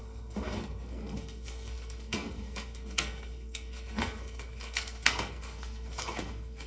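Plastic stretch wrap crinkling as it is snipped and pulled off a cardboard box with scissors: irregular crackles and snips over a steady hum.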